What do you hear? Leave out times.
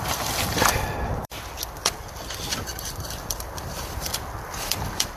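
A freshly lit kindling fire of damp twigs and wood burning.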